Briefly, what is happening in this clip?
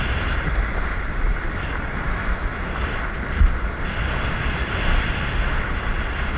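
Wind buffeting an action camera's microphone and water rushing under a kiteboard as it rides across chop, a steady rushing rumble.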